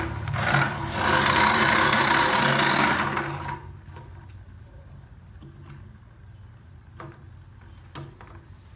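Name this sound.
brush motor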